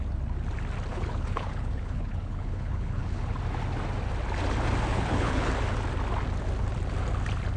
清水村, Nangan Township - Tide
Wetlands, Tide
Zoom H6 +Rode NT4
福建省, Mainland - Taiwan Border, 14 October 2014, ~10:00